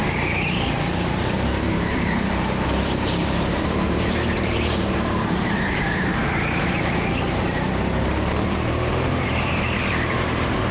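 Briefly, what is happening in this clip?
Rental go-kart's 9 hp engine running hard on track, its pitch rising and falling as it accelerates out of and slows into corners, with brief high tyre squeals now and then.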